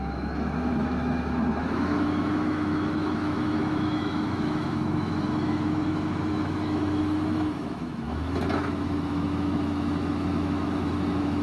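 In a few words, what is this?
excavator engine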